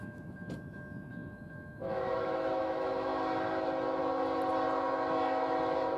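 Air horn of an approaching locomotive sounding one long, steady blast of several notes at once, starting about one and a half seconds in and held for about four and a half seconds, over the low rumble of the train.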